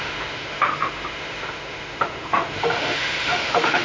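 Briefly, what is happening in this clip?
Chopped beans, carrot, capsicum and sliced onion sizzling in oil in a nonstick kadai, while a spatula stirs them with frequent clicking taps and scrapes against the pan.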